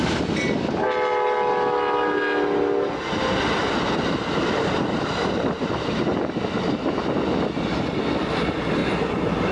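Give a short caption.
Locomotive air horn sounding two blasts, a chord of several tones.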